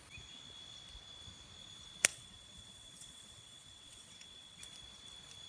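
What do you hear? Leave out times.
Small campfire of split sticks crackling.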